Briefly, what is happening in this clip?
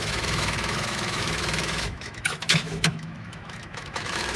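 Programmable pattern sewing machine stitching heavy-duty webbing in repeated cycles.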